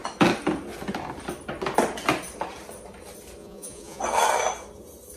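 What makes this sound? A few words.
lawn mower parts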